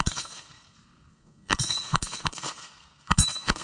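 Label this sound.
pistol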